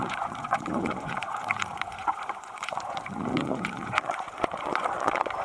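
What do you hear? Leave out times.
Underwater sound picked up by a submerged camera over a coral reef: a steady gurgling wash of water with a constant crackle of fine clicks. Several low gurgling swells come in the later part.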